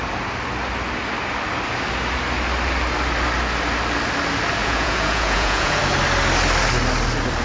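Steady rumble of motor traffic with a low engine hum, slowly growing louder to a peak near the end.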